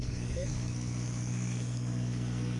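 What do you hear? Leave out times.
A motor running with a steady low drone.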